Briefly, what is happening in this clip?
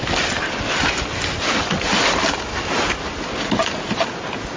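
Snowshoe footsteps crunching and sinking into soft, melting snow, an uneven run of steps.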